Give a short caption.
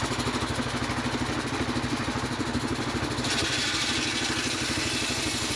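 Homemade engine-driven circular saw bench ripping a trembesi (rain tree) log into boards: the engine runs steadily under load while the blade hisses through the wood.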